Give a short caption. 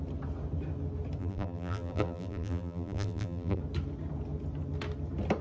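Scattered small clicks and taps from spice shakers being opened and shaken and from ground meat being worked in a frying pan, over a steady low hum.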